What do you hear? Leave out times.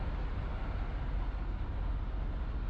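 Diesel semi-truck engine idling.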